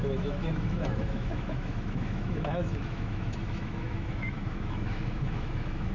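Steady low rumble of car and traffic noise heard inside a car's cabin, with brief faint voices now and then.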